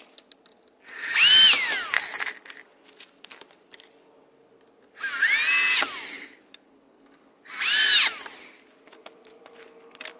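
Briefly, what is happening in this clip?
Power drill running into pine 1x4 boards.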